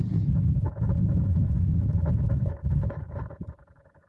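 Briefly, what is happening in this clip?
Heavy rumble of wind and movement on the body-worn camera's microphone while running with a rifle, stopping and starting a few times. Sharp gunshot cracks ring out a dozen or so times across the stretch.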